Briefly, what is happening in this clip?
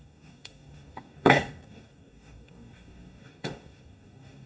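Plastic measuring cup knocking and clicking against small plastic cups and a glass bowl as a thick ice cream mixture is scooped and tapped out: a few sharp knocks.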